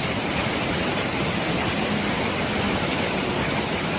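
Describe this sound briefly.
Stream water rushing, a steady even hiss that does not change.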